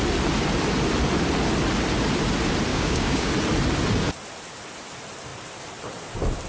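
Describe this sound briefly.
Floodwater rushing, a steady noise of moving water.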